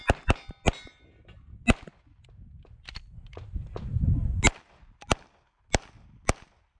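Rapid pistol fire from an SPS Vista Star 9mm major Open-class race gun, about a dozen shots. The first five come in a fast burst within about a second, with a metallic ringing after them. The rest are single shots spaced half a second to a second apart.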